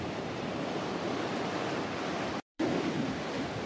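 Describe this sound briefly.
Pacific surf.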